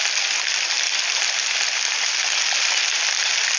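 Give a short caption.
Steady rain falling on a forest floor of fallen leaves: a dense, even patter of many small drop ticks.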